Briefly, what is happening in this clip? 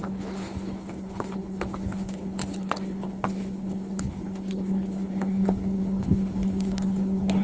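Footsteps and scrambling on rocky, brushy ground: scattered crunches, scrapes and rustles of boots and hands on rock and shrubs. A steady low hum runs underneath.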